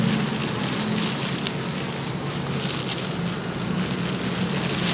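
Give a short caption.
Crinkling and rustling of thin plastic disposable gloves as wet hair is twisted and wound onto chenille perm rods, over a steady low hum.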